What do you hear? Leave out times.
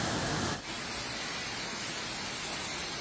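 Muddy floodwater pouring out of culverts and rushing down a walled channel: a loud, steady rush of water.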